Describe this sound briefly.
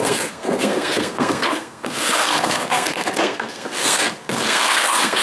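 Packing tape being ripped off a cardboard shipping box and the box being handled and opened: several rasping tears and cardboard rustles and scrapes.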